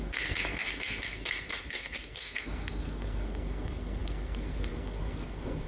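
Hand pepper mill grinding black peppercorns: a quick run of crunchy clicks lasting about two seconds, starting about half a second in, followed by a few light scattered ticks.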